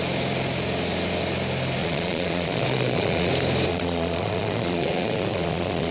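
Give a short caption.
A Cessna O-2A's twin Continental IO-360 piston engines and propellers, front and rear, drone steadily in cruise, with a slow, regular pulsing beat in the engine note.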